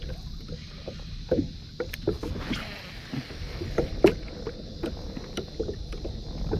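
Small waves lapping and slapping against the hull of a pedal-drive fishing kayak in irregular knocks, the loudest about three and a half seconds in, over a steady low wind rumble on the microphone.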